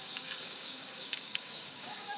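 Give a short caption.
Insects singing in one steady high tone, with scattered sharp clicks as pearls are pulled from an open freshwater mussel and knock against each other and the shell.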